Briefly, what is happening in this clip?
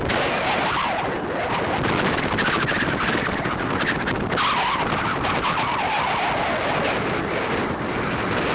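Steady, loud wind noise buffeting the microphone, with a few faint rising and falling tones under it.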